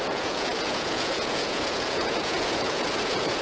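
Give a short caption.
Sport motorcycle riding at steady speed: a loud, even rush of wind on the microphone mixed with engine and road noise.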